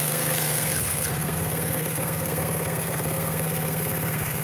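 Mini bike's Predator 212 Hemi single-cylinder engine running steadily under throttle, with a constant hiss, as the worn rear tire spins on concrete in a burnout.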